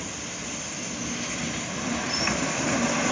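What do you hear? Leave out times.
A JR Freight EF210 electric locomotive and its container wagons passing.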